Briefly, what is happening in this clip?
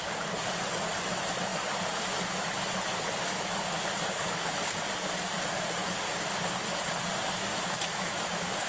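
Water rushing steadily over the low spillway at the gate of a small dam and running down a shallow channel.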